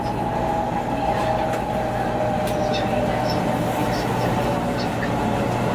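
Cabin of a 500 series Shinkansen running at speed: a steady rush and rumble of wheels, track and air, with a tone that drifts slowly in pitch.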